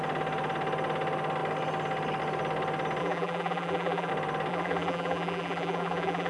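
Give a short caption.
Steady hiss with a constant low hum and a constant thin tone above it, unchanging throughout: noise on the soundtrack of an old silent home film rather than anything in the scene.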